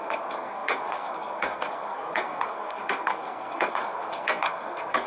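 Ping-pong ball clicking in a steady rally on a table tennis table: a quick pair of sharp knocks about every three-quarters of a second, over a steady background hiss.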